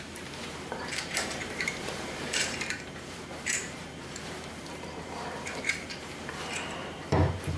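Irregular metallic clicks and clinks of a brake caliper piston rewind tool being turned by hand, winding the piston back into a single-piston sliding rear brake caliper of GM W-body type. One heavier knock comes about six and a half seconds in.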